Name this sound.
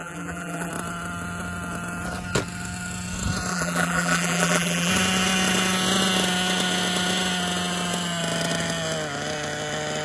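nitro engine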